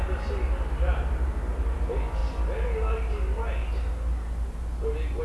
Jacksons Ln, Scarborough, UK - olivers mount road racing ... 2021 ...
bob smith spring cup ... twins group A practice ... dpa 4060s to MixPre3 ...
22 May 2021